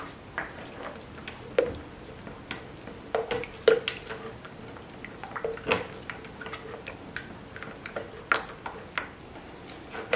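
Silicone spatula stirring thick raw cold-process soap batter in a plastic jug: faint wet squelching with irregular light clicks as the spatula knocks against the jug's sides.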